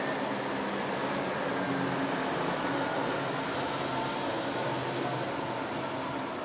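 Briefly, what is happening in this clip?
Fire engine's diesel engine running hard as the truck pulls away and drives past, with a steady rush of engine and road noise.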